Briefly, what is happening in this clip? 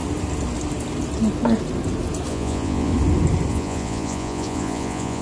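Steady sizzle of floured chicken pieces frying in a pot of hot oil, with a few faint clicks and short knocks from the nearby handling of the coated chicken.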